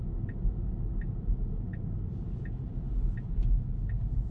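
Tesla's turn-signal indicator ticking evenly, about three ticks every two seconds, for a right turn, over steady road and tyre rumble in the cabin of the electric car. A hiss of tyre and road noise swells about two seconds in as the car goes through the turn.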